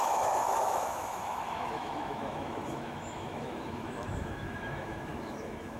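Rolling noise of a rake of SNCF Corail passenger coaches passing at speed, a loud rush of wheels on rail that falls away about half a second in as the last coach goes by. A fainter rumble follows as the train draws away.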